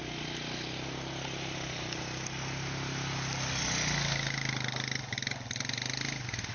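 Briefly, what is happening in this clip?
Honda Recon 250 ATV's single-cylinder four-stroke engine revving up and down as the quad spins donuts in snow, its pitch rising and falling again and again.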